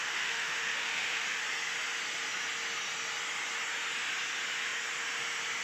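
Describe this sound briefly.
Electric drill with a rotary sanding attachment running steadily and scraping over a refrigerator's sheet-metal panel, sanding it down.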